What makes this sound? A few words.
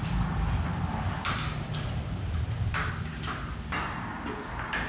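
bicycle wheel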